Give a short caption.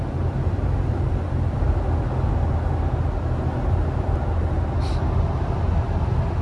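Road and engine noise inside a car cabin at highway speed: a steady low rumble.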